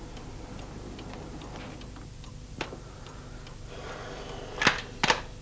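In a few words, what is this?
clock, rifle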